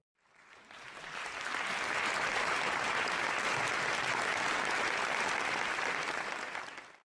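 Crowd applauding, swelling in over about two seconds and fading out shortly before the end.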